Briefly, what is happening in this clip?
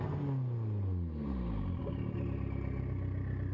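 Dodge Neon SRT-4's turbocharged four-cylinder engine pulling hard in first gear with the turbo's dump open, its pitch climbing.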